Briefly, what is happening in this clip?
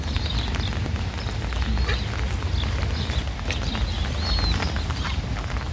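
Mallard ducklings peeping: many short, high-pitched calls scattered throughout, over a steady low rumble.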